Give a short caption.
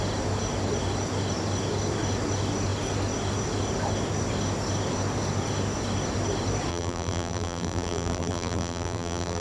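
Night insects, crickets, chirping without pause.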